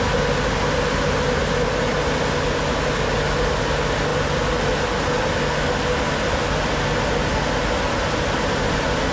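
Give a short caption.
Automatic tunnel car wash machinery running: a steady rushing noise with a faint, even hum underneath that does not change.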